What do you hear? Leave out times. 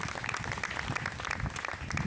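Crowd applauding.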